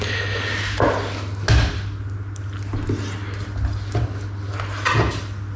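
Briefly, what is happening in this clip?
Boning knife cutting and trimming raw pork shoulder on a cutting board: scattered knocks of the blade and meat against the board, over a steady low hum.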